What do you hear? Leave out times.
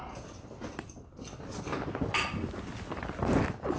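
A western saddle being carried and set onto a horse's back over pads: irregular rustling, knocks and clinks of leather and metal hardware.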